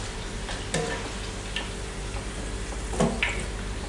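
A few light clicks of metal kitchen tongs as fried crostoli pastries are lifted from the oil and set down on paper towel, spaced a second or so apart over a low steady hum.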